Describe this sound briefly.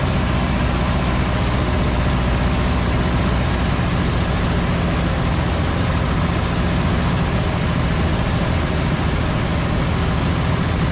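Steady drone of a Cub light aircraft's piston engine and propeller in level cruise, heard from inside the cockpit, with no change in power.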